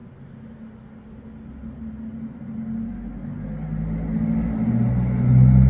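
Low engine rumble of a motor vehicle drawing nearer, growing steadily louder from about a second in.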